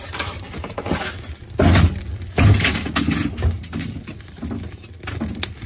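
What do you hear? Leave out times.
Thin split kindling sticks being laid into a metal wood stove's firebox over burning tinder: scattered light clatters and knocks of wood on wood and metal.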